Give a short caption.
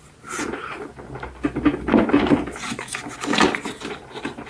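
Plastic caster wheels being forced into their sockets in the plastic base of a portable evaporative air cooler: a few separate knocks and clicks with light handling noise between them.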